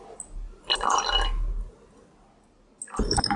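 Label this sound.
glass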